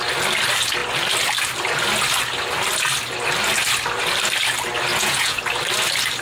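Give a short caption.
Colormaq 15 kg top-loading washing machine agitating a load of jeans in its rinse water.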